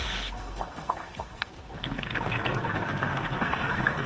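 A scuba diver's exhaled air bubbling out of the regulator underwater, with scattered small clicks; the bubbling thickens about two seconds in.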